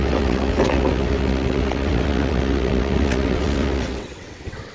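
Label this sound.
machine hum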